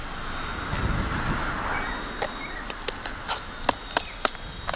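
A knife working a spiky durian husk: a soft scraping hiss at first, then a run of sharp clicks and cracks, the loudest three coming quickly about four seconds in as the blade pries the husk open.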